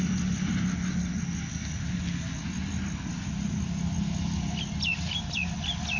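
A steady low rumble, with a small bird giving about five quick, downward-sliding chirps near the end.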